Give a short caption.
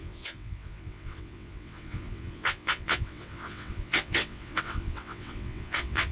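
Coarse abrading stone dragged in short strokes along the edge of a heat-treated Mississippi gravel chert preform, grinding the edge to prepare platforms for flaking. It gives sharp, gritty clicks in small irregular groups of two or three.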